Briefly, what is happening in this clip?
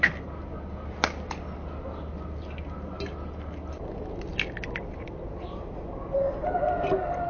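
A few sharp taps of eggs being cracked for a cake batter.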